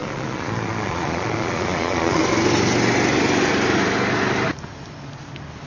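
An engine running, growing steadily louder, then cut off abruptly about three-quarters of the way through.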